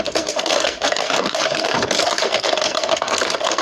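Clear plastic blister packaging crackling and crinkling in a rapid, uneven run of clicks as it is bent and pulled by hand to free an action figure.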